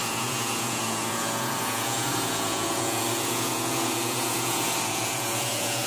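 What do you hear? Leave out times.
Motorized backpack mist blower sprayer running steadily at high speed: its small engine drones under the rush of the blower fan as it sprays weedkiller.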